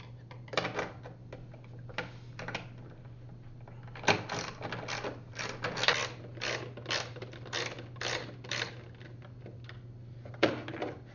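Ratchet wrench with a 3/8-inch socket clicking as the snowblower console's mounting bolt is backed out: a run of light, quick clicks at about three a second, preceded by a few scattered clicks.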